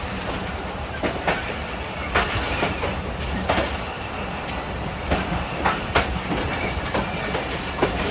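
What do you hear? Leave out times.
Passenger train coach wheels clicking irregularly over rail joints and pointwork, over a steady low rumble of the running gear, heard from an open coach window as the train rolls slowly through a yard.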